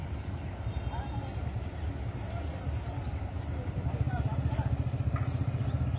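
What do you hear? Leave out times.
Hyundai coach's diesel engine running under load as the bus pulls slowly off the ferry onto the steel landing ramp.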